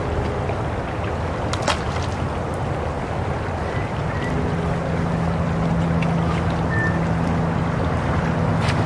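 Steady rush of flowing creek water around a wading angler, with one sharp click about one and a half seconds in and a faint low hum joining about halfway.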